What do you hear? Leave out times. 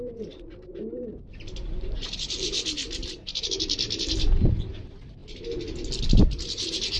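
Finches, mostly European goldfinches, twittering in repeated high bursts at a seed tub, over a pigeon cooing low and repeatedly. A few dull thumps break in.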